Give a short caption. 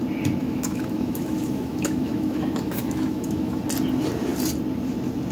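A person biting into and chewing soft falafel tacos in flour tortillas, with wet, squishy mouth sounds and scattered small clicks. A steady low hum runs underneath.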